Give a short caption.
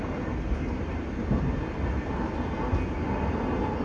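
Steady rumble of a moving passenger train heard from inside the carriage, with a few short knocks from the wheels on the track.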